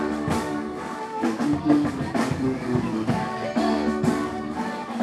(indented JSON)
{
  "title": "Sevilla, Provinz Sevilla, Spanien - Sevilla, street parade",
  "date": "2016-10-09 13:40:00",
  "description": "At a street parade during Big Bang Festival Sevilla. The sound of the belgium street orchestra Hop Frog performing in the public space.\ninternational city sounds - topographic field recordings and social ambiences",
  "latitude": "37.40",
  "longitude": "-5.99",
  "altitude": "11",
  "timezone": "Europe/Madrid"
}